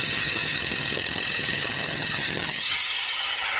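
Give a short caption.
Bosch GSH 11E electric demolition hammer running, first hammering without a break into masonry and concrete.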